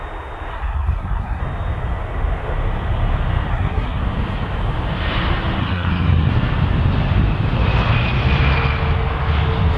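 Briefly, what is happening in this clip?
Ryanair Boeing 737 MAX 8's jet engines on the landing roll just after touchdown.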